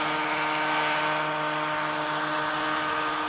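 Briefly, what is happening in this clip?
Radio-controlled scale model helicopter in flight, its engine and rotor running at a steady pitch.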